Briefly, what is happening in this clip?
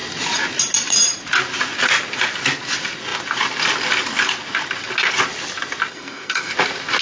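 Irregular light clicks and taps of plastic as a thin dial underlay is worked out from under the needles of a car instrument cluster.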